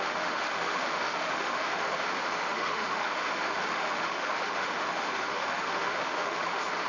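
Fire engine idling, a loud steady engine drone that does not change.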